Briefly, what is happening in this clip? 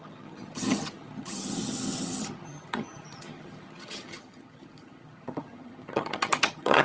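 Cordless drill boring pilot holes and driving screws into pallet-wood boards in short bursts. Several brief quieter runs come first.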